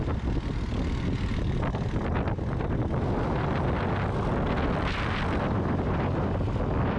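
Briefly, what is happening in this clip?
Motorcycle on the move: engine running under a heavy rush of wind noise on the camera microphone.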